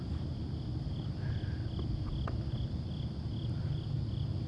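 Night insects, crickets, chirping in even pulses a little over twice a second over a steady high trill. A low steady rumble sits underneath, a train heard from far off, and there is a single sharp click about halfway through.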